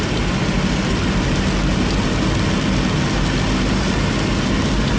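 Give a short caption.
Steady road noise inside a moving car: a low rumble from engine and tyres with a hiss of tyres on wet pavement.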